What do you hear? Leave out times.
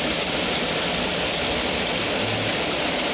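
N gauge model train running past on the track: a yellow model diesel locomotive hauling a rake of wagons, heard as a steady rushing hiss of wheels and motor with faint ticks from the wheels over the rail joints.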